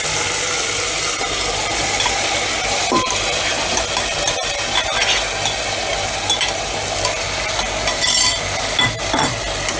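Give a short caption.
Marinated mutton sizzling and frying as it goes into hot oil in a pressure cooker, a steady hiss throughout.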